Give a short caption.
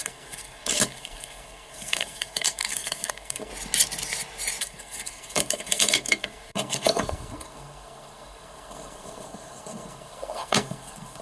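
Scattered clicks, taps and light knocks of small wooden pieces and metal hand tools being handled on a tabletop.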